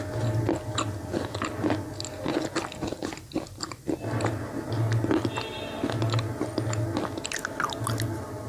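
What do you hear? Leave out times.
Red slate pencil blocks being bitten and chewed right at an earphone microphone: a dense, irregular run of sharp, dry crunches.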